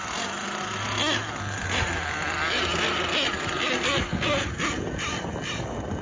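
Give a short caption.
Traxxas T-Maxx nitro RC monster truck's .28 glow engine buzzing and revving in repeated bursts as it is driven, the pitch rising and falling with the throttle.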